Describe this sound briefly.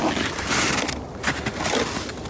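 Snow crunching and crumpling.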